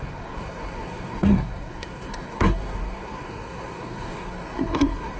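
Two sharp knocks about a second apart, then a few lighter clicks near the end: hard tools being handled on a wooden workbench while the cordless drill starter is readied, with no engine or drill running.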